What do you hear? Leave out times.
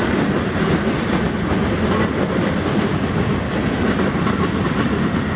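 Double-stack intermodal freight train rolling past close by: a steady heavy rumble of container-laden well cars, with wheels clicking on the rails throughout.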